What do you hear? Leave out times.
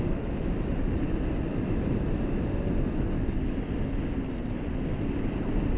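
Steady wind noise from the airflow of a paraglider in flight buffeting the action camera's microphone: a low rumble that swells and eases in gusts.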